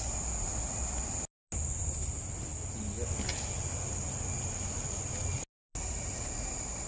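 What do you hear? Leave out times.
Steady, high-pitched drone of tropical forest insects, held on two unwavering tones over a low rumble.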